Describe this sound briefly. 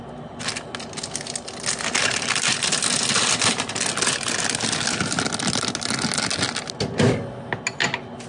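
Foil-lined snack pouch crinkling and rustling as it is handled and a khakhra is pulled out.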